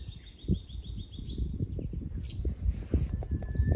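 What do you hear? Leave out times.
Japanese bush warbler (uguisu) singing.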